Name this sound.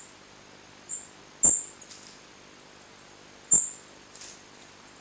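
bird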